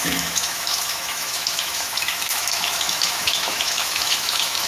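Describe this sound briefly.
Mutton kofta balls deep-frying in hot oil in a pan.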